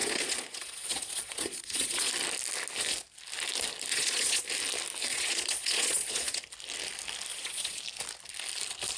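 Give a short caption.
Crunchy purple glitter slime, Mongle Factory's 'Asak Galaxy', being stretched, folded and squeezed by hand.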